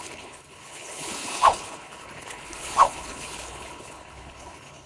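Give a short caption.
Water splashing at the shoreline.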